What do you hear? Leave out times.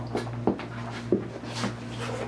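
A paper printout being handled, with a string of short rustles and light clicks, over a steady low electrical hum.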